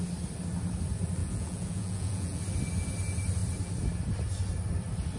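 EMD diesel locomotive engines running, a steady low drone with a deep hum.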